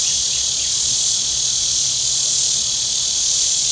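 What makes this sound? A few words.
cicada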